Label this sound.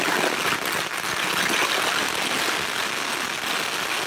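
firecrackers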